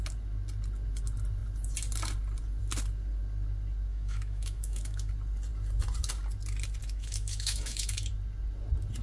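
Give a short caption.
Packaging being handled while unboxing a drone: paper and plastic tearing and crinkling in irregular bursts, with small sharp clicks and knocks, over a steady low hum.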